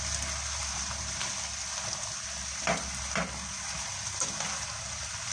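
Diced meat and vegetables with tomato paste sizzling steadily in a non-stick frying pan while a metal spoon stirs them. A few sharp clicks of the spoon against the pan come past the middle.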